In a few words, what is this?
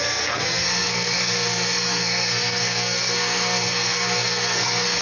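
stick blender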